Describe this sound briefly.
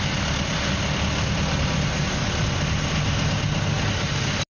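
Steady engine and wet-road rumble heard from inside a moving vehicle in heavy rain.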